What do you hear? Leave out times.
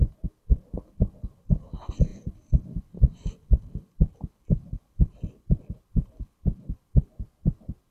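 A man's heartbeat recorded close up: a steady, regular lub-dub of low thuds in pairs.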